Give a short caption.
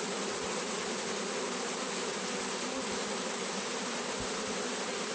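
A swarm of honeybees buzzing in a steady, dense hum as they fly around and settle onto an open hive box, with a few faint knocks underneath.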